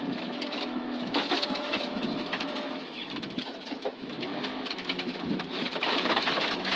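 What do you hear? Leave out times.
Volvo 240 rally car's engine heard from inside the cabin under hard acceleration, revs repeatedly climbing and dropping through the gears. Several short loud rushes of noise, like gravel spraying against the underbody, break through at intervals.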